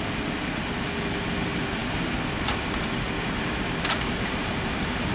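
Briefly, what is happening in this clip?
Cabin noise of an Airbus A320 landing: a steady roar of engines and airflow.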